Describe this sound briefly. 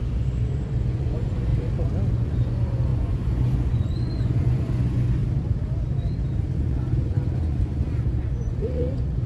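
Busy street-market ambience: a steady low rumble of traffic and motorbikes with scattered voices of vendors and shoppers.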